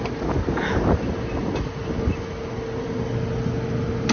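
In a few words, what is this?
background hum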